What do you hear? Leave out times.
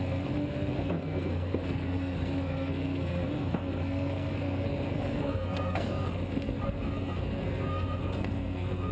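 Caterpillar 345D hydraulic excavator running steadily while digging, diesel engine and hydraulics giving a steady drone with a constant whine. A backup alarm beeps in three or four spells of regular beeps.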